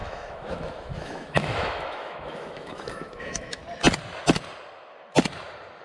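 Rifle shots fired singly, about five at uneven intervals, the loudest about four seconds in. The first two ring on with a long echo through the pine forest.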